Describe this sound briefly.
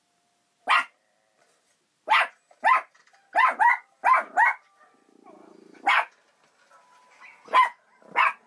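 West Highland White Terrier barking at a dog on a laptop screen, in quick runs of sharp barks with short pauses between them.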